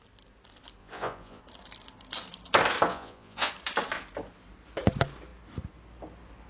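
Small plastic bags holding 8 mm steel linear bearings crinkling in the hand, then set down on a wooden table. The bags give a string of sharp, irregular crackles, and there is a dull knock about five seconds in.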